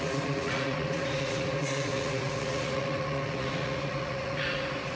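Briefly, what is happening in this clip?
Large hydraulic car scissor lift, carrying about 3.7 tonnes of test weights, lowering under load: a steady hum with a constant pitch.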